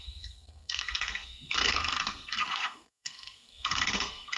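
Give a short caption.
Handheld battery mini-mixer whipping thick cream in a glass beaker, its whisk clattering against the glass in short, uneven bursts.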